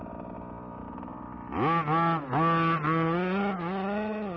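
Two-stroke gas engine of a 1/5-scale RC truck running at part throttle, then, a little under two seconds in, revved hard in a few quick blips and held at high revs with the pitch wavering.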